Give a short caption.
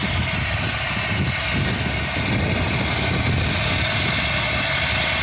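Ursus C-360 4x4 turbo tractor's four-cylinder diesel engine running steadily while pulling a plough, heard from the cab and from beside the tractor.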